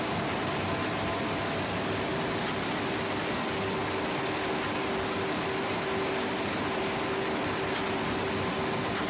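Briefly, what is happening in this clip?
Steady running noise of factory processing machinery, with a constant hum of several steady tones.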